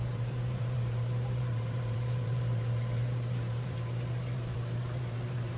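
Steady low electric hum of the reef aquarium's pumps and powerheads running, with a faint even hiss of circulating water.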